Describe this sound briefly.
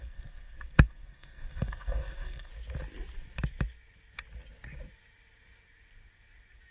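Handling and wind noise on a worn action camera: sharp knocks and thuds come at irregular intervals over a low wind rumble.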